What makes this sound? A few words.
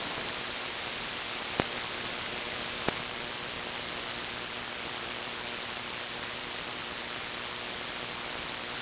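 recording hiss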